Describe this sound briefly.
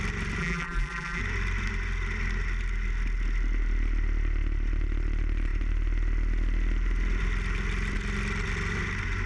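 Harley-Davidson Ironhead Sportster XL1000's air-cooled V-twin engine running close to the microphone as the bike pulls away and rides along the road.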